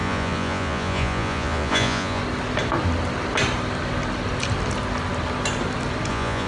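A few short, sharp clinks of tableware at a meal: one about one and a half seconds in, then three more over the following second and a half, with fainter ticks after.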